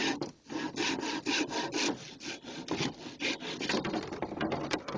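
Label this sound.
hand saw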